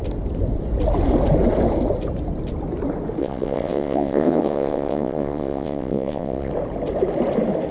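Small sea waves washing and sloshing against shore rocks, swelling every couple of seconds. A low wind rumble on the microphone fades out about halfway through.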